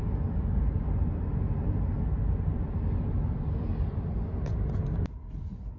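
Road noise heard from inside a moving car's cabin: a steady low rumble of tyres and engine. A little over four and a half seconds in it drops suddenly to a quieter rumble, just after a couple of faint clicks.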